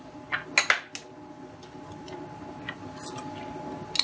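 A metal spoon clinking and scraping against glass bowls as chopped vegetables are scraped from a small glass bowl into a larger one. There are a few sharp clinks within the first second or so, two lighter ones near three seconds, and a quick cluster near the end.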